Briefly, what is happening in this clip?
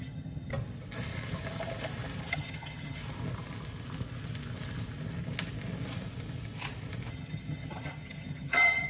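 Stovetop Moroccan-tea making: lit gas burners under a saucepan and a metal teapot give a steady low hum, with light handling of the cookware.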